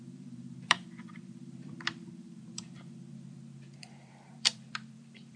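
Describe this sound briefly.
Magnetic buckyball spheres clicking sharply at irregular intervals as they snap together and are rearranged on a battery.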